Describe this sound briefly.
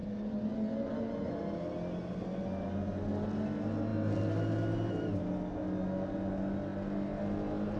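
BMW M235i Racing's turbocharged straight-six engine heard from inside the cabin at race pace. The pitch climbs through the gears, drops suddenly at each upshift, and falls away under braking before climbing again, several times over.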